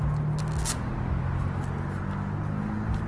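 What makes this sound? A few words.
vehicle engine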